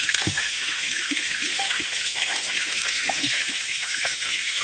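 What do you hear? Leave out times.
Steady hiss of running water, with small irregular splashes and knocks as a hand stirs live chital fingerlings in a metal bowl of water.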